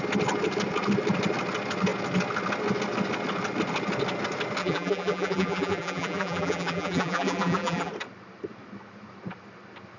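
Electric sewing machine stitching along the edge of a paper bookmark: a fast, steady run of needle strokes that stops suddenly about eight seconds in, followed by faint handling sounds as the bookmark is drawn out from under the foot.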